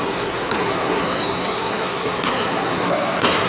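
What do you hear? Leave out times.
Basketball bouncing on a hardwood court, a handful of sharp irregular knocks, with short high squeaks of sneakers on the floor over steady arena hall noise.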